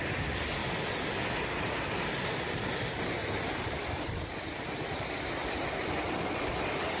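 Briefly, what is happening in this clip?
Sea waves washing up on a sandy beach, with wind buffeting the microphone. The sound surges and eases.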